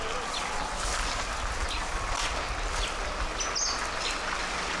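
Outdoor ambience: a steady faint hiss with a few short, high chirps and one sharp click about two and a half seconds in.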